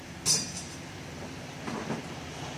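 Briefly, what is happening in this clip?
Metrolink F125 diesel locomotive (Caterpillar C175-20 engine) running past on its train.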